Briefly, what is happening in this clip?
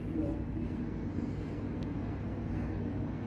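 Israel Railways double-deck passenger train standing at the platform, running with a steady low hum.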